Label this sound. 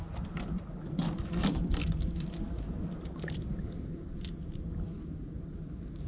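knocks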